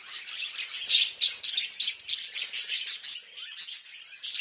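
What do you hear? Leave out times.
A room full of budgerigars chattering continuously, a dense mix of warbling and many short, sharp chirps and calls.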